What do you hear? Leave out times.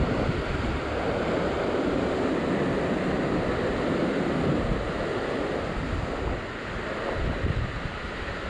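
Sea surf washing and breaking against a rock ledge, rising and falling in swells, with wind rumbling on the microphone.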